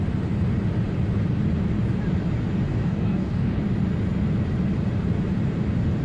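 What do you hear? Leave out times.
Steady cabin noise inside a Boeing 787 Dreamliner on its descent to land: a low rumble of the engines and airflow, with faint steady high whines over it.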